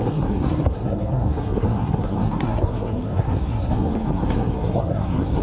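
Dishwasher running its wash cycle, heard from inside the tub: water jets spraying and splashing over plates and racks, a steady rushing with scattered small ticks.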